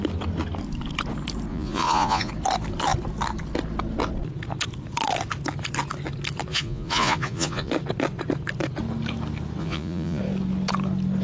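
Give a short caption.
Close-up eating sounds of spicy red lobster: irregular crunching and chewing, with many sharp clicks and cracks.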